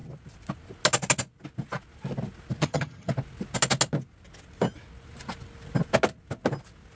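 Metal hand tools clinking and tapping against nails and the steel trailer frame as the plywood deck, nailed into the metal, is worked loose. The sharp clinks come in short clusters about every second.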